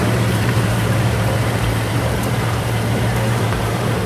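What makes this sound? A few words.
car engine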